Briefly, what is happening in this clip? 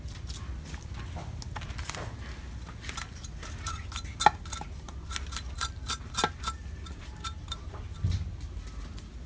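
Footsteps walking through tall grass and rice stalks: scattered crunches and swishes of the stalks underfoot, over a steady low rumble.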